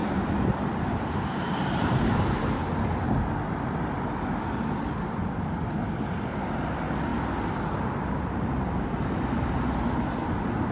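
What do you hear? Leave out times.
Race-convoy team cars with bikes on their roof racks passing one after another, engine and tyre noise swelling and fading.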